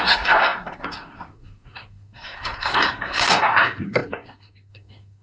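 Plastic laminating pouches and sheets of card rustling and crinkling as they are handled: a longer bout at the start and a shorter one about two and a half to three and a half seconds in.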